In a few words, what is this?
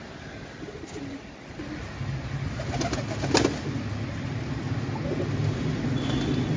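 pigeon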